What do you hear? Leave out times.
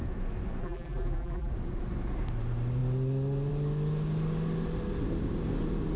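Porsche GT4's flat-six through a valved exhaust with catted headers.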